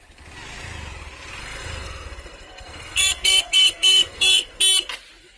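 Sport motorcycle's engine running with a low rumble that swells twice, then its horn honked in six short, loud beeps about a third of a second apart.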